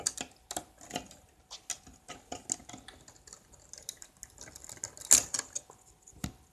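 Irregular light clicks and taps of plastic LEGO pieces being handled, with one sharper click near five and a half seconds in.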